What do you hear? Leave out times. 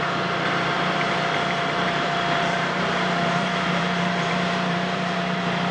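Heavy Axelson engine lathe's 25 HP main motor and headstock gearing running with a steady hum while the spindle is stopped and shifted to a new speed.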